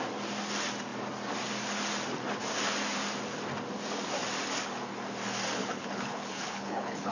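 A small boat's motor running with a steady hum under loud rushing water and wind noise on the microphone. The rush swells and fades about once a second as the hull meets the chop.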